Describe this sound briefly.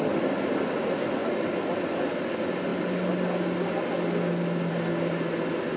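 Jet airliner cabin noise as the plane taxis, engines running at low power: a steady, dense rumble and rush.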